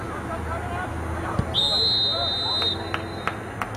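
Referee's whistle blown once, a single steady high blast of a little over a second, followed by a few sharp knocks.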